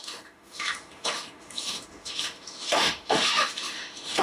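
A bare hand squishing and squelching chicken leg pieces through a thick, wet marinade of egg, flour and spice paste in a steel bowl. It comes as irregular wet smacks, the loudest about three seconds in and just before the end.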